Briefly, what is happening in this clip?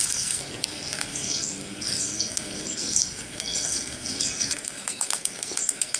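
Wet mud being scooped by hand into woven baskets and pressed onto a wooden stick frame.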